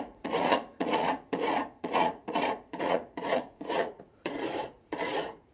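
A hand tool rasping back and forth in steady strokes, about two a second.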